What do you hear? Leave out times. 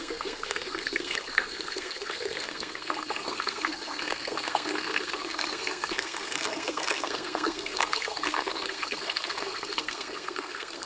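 Running water, a steady splashing trickle.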